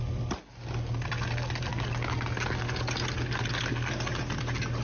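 A sharp starting-pistol bang about half a second in. A portable fire pump's engine runs steadily throughout, under the clatter of hose couplings and running feet on paving as the team races to connect the hoses.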